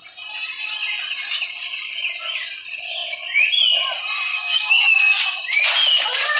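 Chickens calling: a run of short, high chirping notes that grow louder, then stronger clucking calls in the last second or so.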